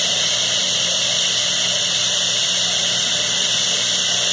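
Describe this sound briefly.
Steady high-pitched hiss with a faint low hum beneath it, unchanging throughout.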